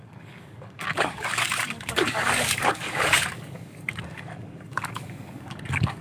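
Seawater splashing and sloshing for about two and a half seconds, starting about half a second in, with a few sharp clicks around it.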